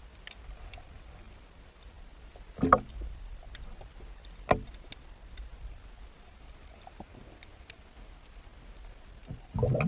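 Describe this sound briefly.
Underwater sound recorded by the filming camera: a low steady rumble with faint scattered clicks, broken by about six dull thumps and knocks.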